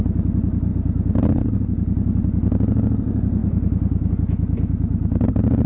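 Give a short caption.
Triumph Scrambler 1200 XC's 1200 cc parallel-twin engine running loud and steady at city riding speeds, heard from the rider's seat. The engine note rises and falls with the throttle, with a few brief dips along the way.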